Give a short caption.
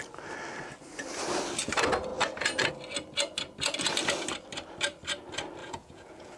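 Hand-tool work on the metal frame of an attic stair.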